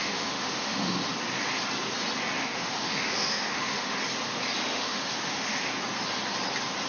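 Heavy rain falling steadily, with birds chirping now and then through it.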